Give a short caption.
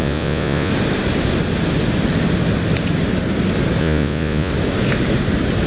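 Ocean surf breaking on a rocky reef, a steady rushing roar, with wind buffeting the microphone.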